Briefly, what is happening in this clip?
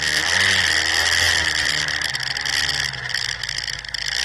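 Jet ski engine running hard, its pitch rising and falling again and again as the throttle is worked, over a steady hiss of spray and wind.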